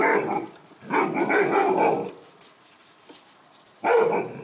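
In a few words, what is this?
dog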